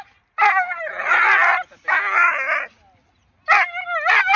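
Seven-month-old female Doberman pinscher barking, yelping and whining in about five short bursts, some with a wavering, whiny pitch.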